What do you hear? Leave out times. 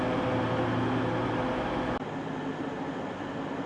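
Train running with a steady droning hum and a constant tone.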